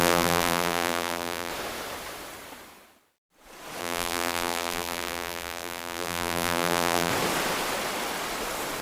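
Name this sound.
rushing noise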